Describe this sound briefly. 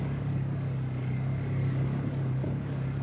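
Quad (ATV) engine running under load on a dirt track, its pitch rising and falling with the throttle.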